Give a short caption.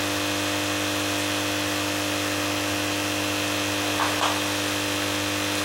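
Steady low electrical hum from the old 125 W choke ballast powering a Tesla RVL 125W mercury-vapour lamp.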